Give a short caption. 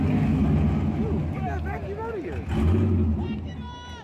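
Car engines running loud and close, with crowd voices around them.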